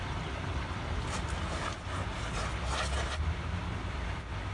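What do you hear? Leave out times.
Wind buffeting the microphone: an uneven low rumble.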